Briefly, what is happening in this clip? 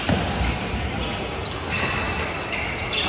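Badminton rally in a large, echoing sports hall.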